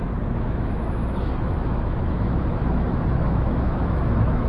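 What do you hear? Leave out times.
Street traffic noise, with cars driving past on the road.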